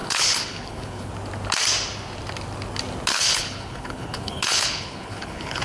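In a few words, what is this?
BB gun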